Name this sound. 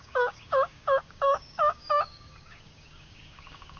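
turkey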